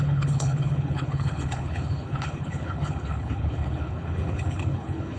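Small irregular clicks and ticks of thin wires and the plastic lamp base being handled as the wires are twisted onto a desk lamp's switch terminals, over a steady low hum.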